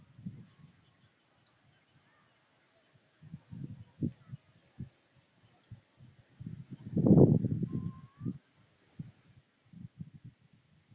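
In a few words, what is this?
wind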